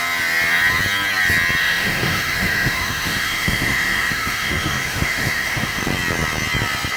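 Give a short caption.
Cordless angle grinder cutting through a stainless steel exhaust dump pipe.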